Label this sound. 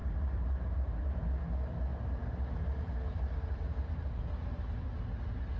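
diesel locomotive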